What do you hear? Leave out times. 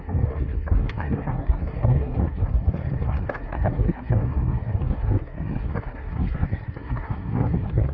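Wind buffeting a GoPro's microphone in a continuous low rumble, with a constant run of short knocks and rattles.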